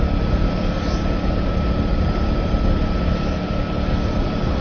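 Motorcycle running at a steady cruising speed, its engine hum under a continuous rush of wind and road noise.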